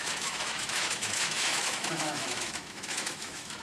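Large brown paper bag rustling and crinkling as it is opened and something is pulled out of it, easing off near the end, with some laughter underneath.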